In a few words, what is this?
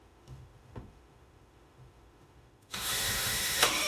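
cordless drill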